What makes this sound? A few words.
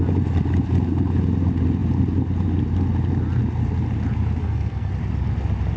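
boat engine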